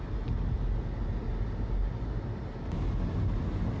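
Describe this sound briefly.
Car driving on city streets, heard from inside the cabin: a steady low rumble of engine and road noise.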